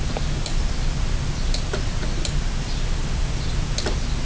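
About six sharp, scattered clicks from computer input devices over a steady low hum.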